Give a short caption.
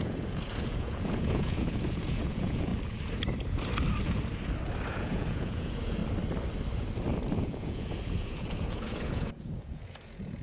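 Wind rushing over the helmet-camera microphone and mountain-bike tyres rumbling on loose gravel during a fast fire-road descent.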